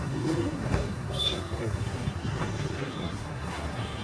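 Steady rumble of road traffic on a busy street, with background voices and a single thump about a second in.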